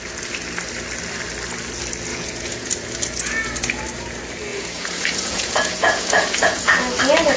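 Eggs frying in a pan: a steady sizzle with fine crackles. Over the last couple of seconds, a run of short, sharp clicks and knocks rises above the sizzle.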